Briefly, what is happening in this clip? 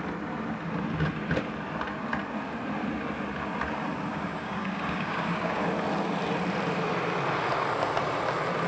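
OO gauge model two-car diesel multiple unit running along the layout track: the motor runs and the wheels click over the rail joints.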